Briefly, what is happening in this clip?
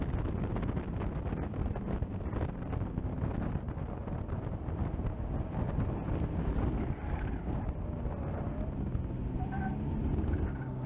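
Caterham Seven race car engine running hard at racing speed, heard from the open cockpit with heavy wind buffeting the microphone.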